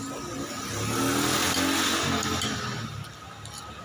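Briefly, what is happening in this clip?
A motor vehicle passing by.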